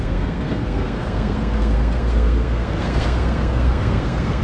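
Rainy city street ambience: a steady hiss, with a low rumble that swells from just after the start to about four seconds in.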